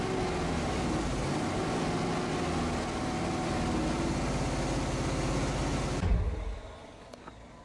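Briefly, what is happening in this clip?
Chevrolet 454 big-block V8 in an old motorhome, running on stale gasoline poured down the carburetor because mice chewed the fuel line.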